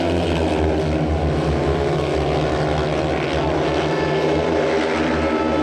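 Four speedway motorcycles, 500 cc single-cylinder methanol engines, racing together in one loud, steady, layered engine drone.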